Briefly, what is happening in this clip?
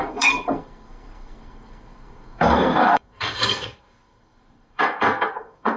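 Dishes and glassware being handled and set down, a series of separate clinks and clatters.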